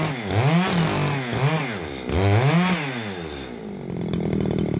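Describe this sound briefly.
ECHO CS-620P two-stroke chainsaw with a 24-inch bar cutting wood, its engine speed rising and falling under load.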